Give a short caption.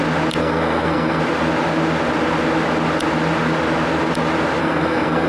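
Steady mechanical hum with a low drone and hiss, like a running fan or similar appliance.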